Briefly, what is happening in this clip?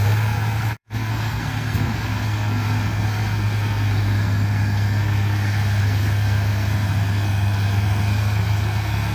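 Komatsu crawler bulldozer's diesel engine running steadily under load as it pushes soil, a deep, even drone.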